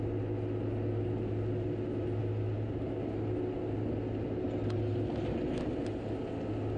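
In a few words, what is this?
motor grader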